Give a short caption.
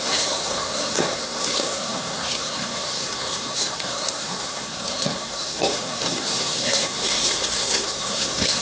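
Handling noise of shoes being picked up and turned over.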